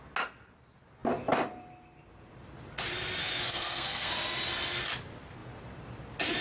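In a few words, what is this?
power drill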